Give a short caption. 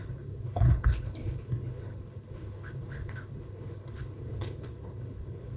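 Hands rolling and pressing pieces of chebakia dough into balls on a plate: faint rubbing and light ticks.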